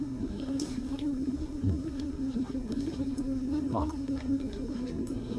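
A person chewing a mouthful of kakinoha-zushi, pressed sushi rice, with the mouth closed, with faint clicks of chewing and a few short murmured hums of tasting, near the start, about one and a half seconds in and about three and a half seconds in. A steady low hum runs underneath.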